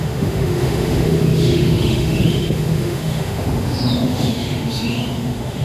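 Small birds chirping in short high notes, with one quick falling whistle, over a steady low hum. There is a brief knock about two and a half seconds in.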